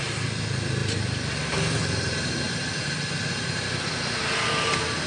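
Road traffic going past: a steady rumble of cars and motorcycles.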